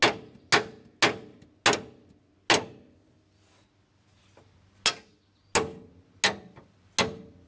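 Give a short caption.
Hammer blows on a steel pickle fork (ball-joint separator) driven into a steering-linkage joint to pop the tapered stud loose. Sharp metallic clanks with a short ring: one.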